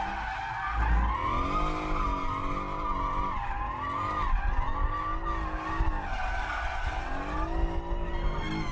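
Tyres squealing continuously as a Mercedes-AMG car drifts, its engine revving up and down several times underneath the squeal.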